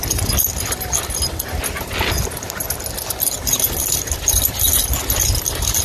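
Wind rumble on the microphone of a moving electric unicycle, with light metallic jingling and a dog's brief whine about two seconds in. A single sharp knock about half a second in.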